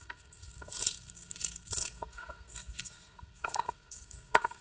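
A dog's metal chain clinking and rattling in short, scattered bursts as the dog moves about, loudest about one and two seconds in.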